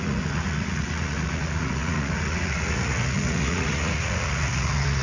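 Antonov An-2 biplane's nine-cylinder radial engine running on the ground with its propeller turning. About halfway through the engine note strengthens and gets louder as power is increased, and the propeller wash blows up dust behind the aircraft.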